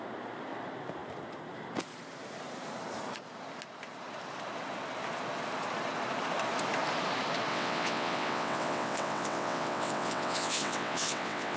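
Steady rush of storm rain and wind, swelling louder from about four and a half seconds in as the sound opens up outdoors. A single sharp knock comes about one and a half seconds in, followed by two softer clicks.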